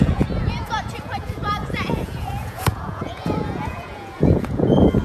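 Voices of children playing, with one sharp thud about halfway through: a football being kicked. The voices grow louder near the end.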